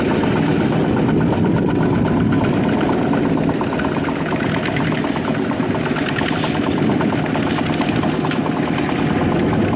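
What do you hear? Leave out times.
Kubota ZT120 single-cylinder diesel engine of a two-wheel walking tractor running steadily with a fast even chug, working to pull a loaded rice trailer bogged in deep mud.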